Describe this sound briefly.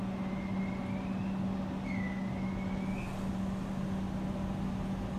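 Inside a Comeng electric suburban train carriage.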